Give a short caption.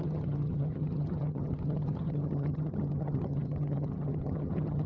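Motorcycle engine running steadily while riding, mixed with steady wind rush over the microphone.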